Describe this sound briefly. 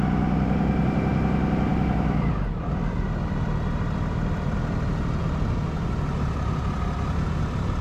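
A pickup truck driving on a snowy road, heard from a camera mounted on its front: steady engine and road noise.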